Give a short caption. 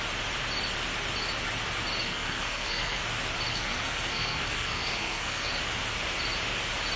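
Steady chorus of insects making a dense high hiss.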